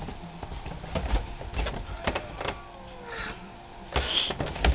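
Irregular thuds and knocks of footsteps coming down carpeted stairs, mixed with the rubbing and bumping of a handheld camera being moved about.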